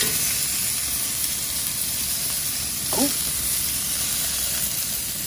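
Vegetables marinated in Italian dressing sizzling steadily in a perforated grill pan over the grill's flame.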